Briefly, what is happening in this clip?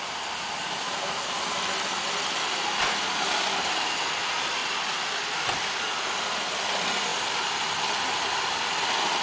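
Roomba robot vacuum running on a hardwood floor.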